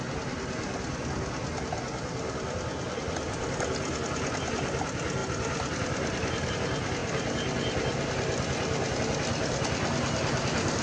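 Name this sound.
machine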